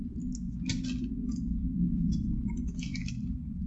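Close-up eating sounds: a person chewing a sub sandwich with crispy onion pieces, giving scattered short crackles and crunches, clustered about a second in and again near three seconds, over a steady low hum.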